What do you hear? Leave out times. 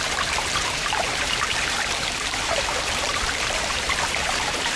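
Running water, like a stream: a steady rushing with many small splashes and trickles.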